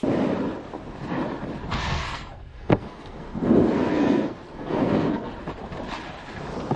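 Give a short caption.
Snowboard edges scraping over groomed snow at speed, with wind buffeting the helmet camera's microphone. The rushing noise swells and fades with each turn, and a few sharp knocks come through.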